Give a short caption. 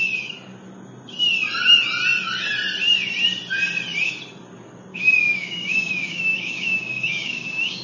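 High whistling in five separate phrases, each wavering up and down around a single pitch.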